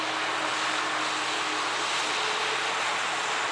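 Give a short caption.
Convoy of tow trucks and cars passing on a highway: a steady rush of engine and tyre noise.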